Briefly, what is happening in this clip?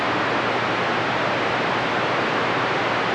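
CB radio receiver on channel 28 giving a steady hiss of band noise between transmissions, with the squelch open.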